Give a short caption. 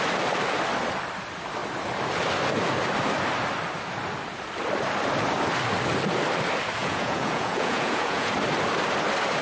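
Sea waves breaking and washing ashore.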